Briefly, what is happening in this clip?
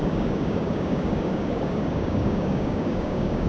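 Water rushing down a dam spillway: a steady, unbroken rushing noise.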